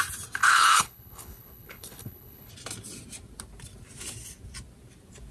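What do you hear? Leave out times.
Paper and cardboard being handled: a sticker sheet, photo cards and a small card box rustling, sliding and scraping against each other.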